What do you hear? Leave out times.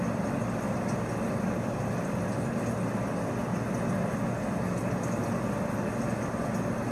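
Steady low hum with a constant rushing noise from a reef aquarium's circulation pumps and moving water.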